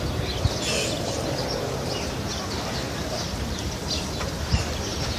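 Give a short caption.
Outdoor ambience: steady background noise with irregular low thumps of wind buffeting the microphone, and faint short bird chirps scattered through it.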